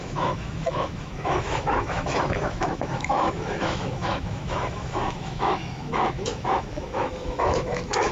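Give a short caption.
Landseer dog panting rapidly and rhythmically, hard from tug-of-war play.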